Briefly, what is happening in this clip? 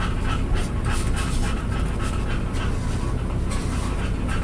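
A dog panting rhythmically, with a felt-tip marker rubbing across paper as it colours.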